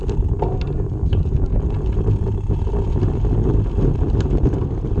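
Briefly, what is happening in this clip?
Steady wind rushing over the microphone of a camera mounted on a moving bicycle, with the bike's tyres rolling over dirt and gravel.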